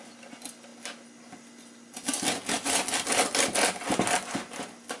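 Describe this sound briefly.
Serrated bread knife sawing through the crisp crust of a seeded sourdough loaf in quick rasping, crackling strokes.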